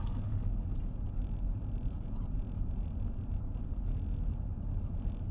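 Steady low rumble inside a car's cabin, with no sudden events standing out.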